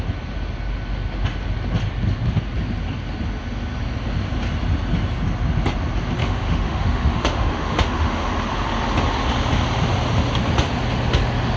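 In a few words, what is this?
train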